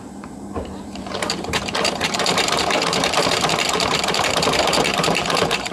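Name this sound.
sewing machine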